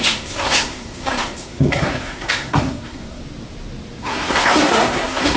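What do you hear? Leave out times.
Water splashing and sloshing in a glass wave tank as a wooden paddle is lowered in and pushed through the water to make a wave.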